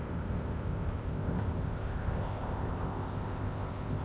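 Steady low rumble of city street noise, with no voice standing out.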